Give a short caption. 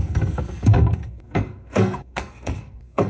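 Groceries being put away in a refrigerator: yogurt cups, cans and plastic containers knocking and clicking as they are set on glass shelves and into clear plastic bins, in a long run of separate taps.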